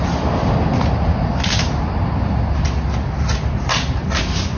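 Vinyl wrap film being pulled and stretched by hand over a boat hull, giving a few short, sharp crackles, about two seconds in and again near the end, over a steady low hum.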